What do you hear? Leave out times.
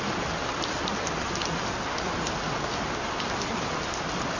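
Steady rain falling, a continuous hiss with scattered sharper ticks of individual drops.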